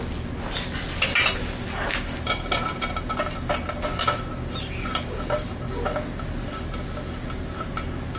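Scattered light clinks, taps and scrapes as a motorcycle sump guard is handled and lined up against its mounting brackets, over a steady low hum.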